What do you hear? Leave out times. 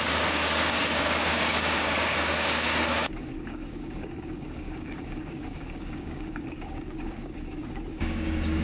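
Claas Challenger 95E rubber-tracked tractor's diesel engine working steadily under load as it pulls a nine-furrow plough. The drone changes suddenly in loudness and pitch several times as the shots change.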